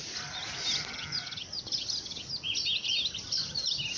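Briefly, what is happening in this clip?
Small birds chirping and singing busily, many short high calls overlapping throughout.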